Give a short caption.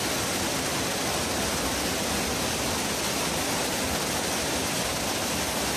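Small waterfall cascading down rock steps close by: a steady, even rush of falling and splashing water.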